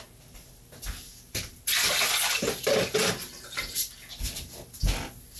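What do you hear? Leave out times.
Scattered knocks and bumps of someone moving about a kitchen.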